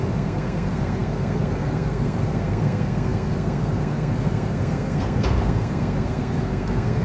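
Steady low background rumble with a faint hum in it, and one brief click about five seconds in.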